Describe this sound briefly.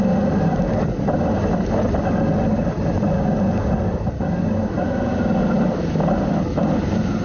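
Motorcycle engine running under way close to the microphone, its revs rising and falling as the bike rides along a dirt track.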